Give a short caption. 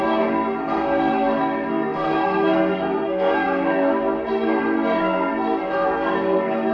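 Full peal of church bells: all the tower's bells swinging and ringing together in a steady run of overlapping strikes, ringing in the Sunday service.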